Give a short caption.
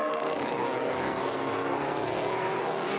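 Several V8 touring race cars' engines at racing speed, their overlapping engine notes rising and falling as they accelerate, shift gear and pass by.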